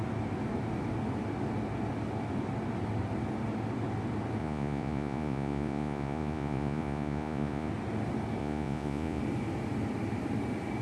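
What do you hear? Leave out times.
Steady, unchanging drone of factory machinery: a low hum with a thin high tone held over it.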